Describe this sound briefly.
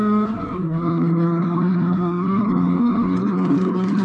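Track car's engine at full throttle, pitch climbing slowly as it pulls through the revs.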